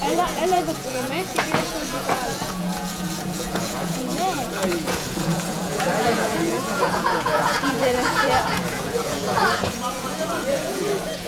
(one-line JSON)
{"title": "Crete, Samaria Gorge, rest area - hikers resting", "date": "2012-09-29 13:01:00", "description": "active place, lots of hikers resting, having lunch, kids playing, a hornet trapped in a plastic bottle.", "latitude": "35.29", "longitude": "23.96", "altitude": "341", "timezone": "Europe/Athens"}